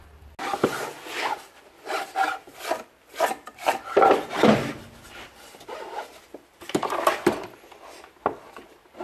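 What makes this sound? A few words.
saw and hammer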